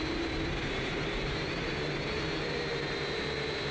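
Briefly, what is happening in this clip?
Syma X5C quadcopter's small brushed motors and propellers whining steadily, loud and close as heard through its onboard camera; the pitch wavers a little as the throttle changes.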